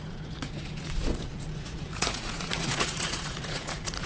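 Small fishing-tackle pieces, such as beads and a rattle, being handled and picked through at a table: soft fiddling at first, then from about two seconds in a quick run of light clicks and rattles.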